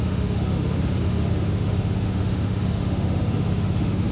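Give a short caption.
Seaplane's propeller engine droning steadily in flight, heard inside the cabin as a constant low hum with rushing air over it.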